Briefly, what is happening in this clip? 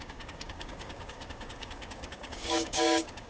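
Live-steam scale-model steam locomotive working hard up a grade, its exhaust chuffing in a fast, steady beat.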